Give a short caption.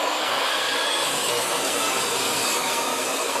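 Jobsite table saw running and ripping a long board lengthwise, the blade cutting through the wood with a steady whine.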